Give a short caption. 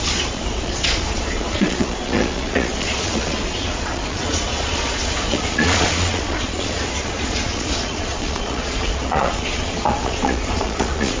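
Eggs clicking and tapping against one another and against the plastic refrigerator-door shelves as they are set in by hand, in scattered light clinks that come in small clusters.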